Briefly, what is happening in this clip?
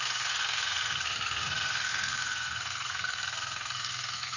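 Walk-behind power weeder's small engine running steadily under load as its rotary tines till the soil.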